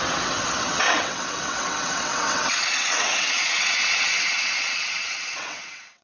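Px29 narrow-gauge steam locomotive venting steam: a loud, steady hiss with a short surge about half a second in, fading out near the end.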